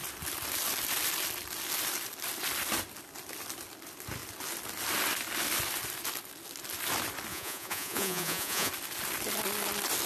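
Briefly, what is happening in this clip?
Clear plastic packaging crinkling and rustling as it is handled, in uneven bursts.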